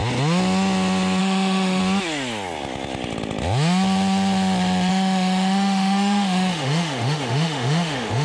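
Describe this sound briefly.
A few scattered knocks.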